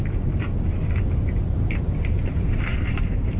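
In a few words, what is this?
wrapping paper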